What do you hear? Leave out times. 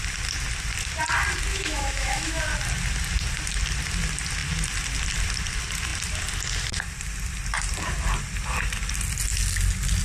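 Breaded kebabs shallow-frying in hot oil in a pan.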